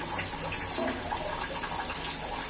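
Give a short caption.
Lentil-batter fritters deep-frying in hot oil in a cast-iron karahi.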